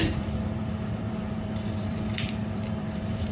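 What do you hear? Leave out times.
Kitchen knife cutting a red onion on a plastic cutting board.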